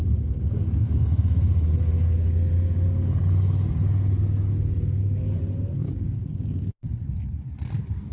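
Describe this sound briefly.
Cruiser motorcycle engines running loud as bikes ride past.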